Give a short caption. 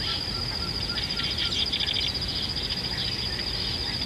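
Outdoor ambience of a steady, high-pitched insect trill, with many short chirps and calls of small birds scattered through it.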